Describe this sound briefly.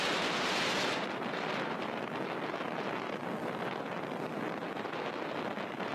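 Wind rushing over a smartphone microphone carried on a moped moving at about 40 mph.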